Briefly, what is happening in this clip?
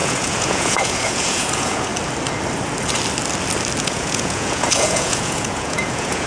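Chopped bratwurst and egg frying in a small pot on a wood-burning camp stove: a faint steady sizzle.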